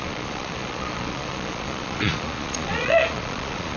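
Two short sounds over quiet room noise: a brief knock a little over two seconds in, then, about a second later, a short high-pitched cry.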